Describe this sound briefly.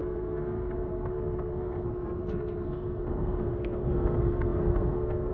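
A small motor's steady, unchanging whine, with wind rumbling on the microphone and a few faint clicks.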